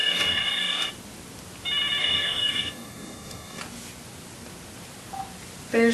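Telephone ringing: two rings of about a second each, with a short pause between them.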